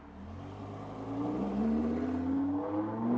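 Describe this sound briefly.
A car engine accelerating hard.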